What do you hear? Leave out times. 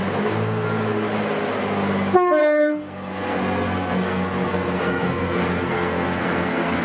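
Chiltern Railways Class 165 diesel multiple unit pulling away.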